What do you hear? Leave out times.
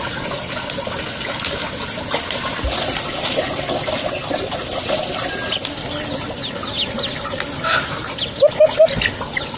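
Domestic chickens.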